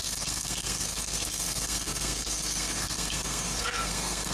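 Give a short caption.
Sliced onions sizzling steadily in hot oil in a clay handi, with a steady hiss and fine crackles as they begin to fry.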